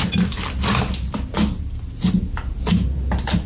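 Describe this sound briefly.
Green fluffy slime made with toothpaste being squished and kneaded by hand, giving rapid wet clicks and pops.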